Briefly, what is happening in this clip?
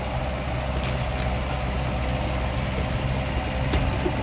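An excavator's engine and hydraulics run steadily while the ripper tooth swings, with a held tone that wavers slightly in pitch.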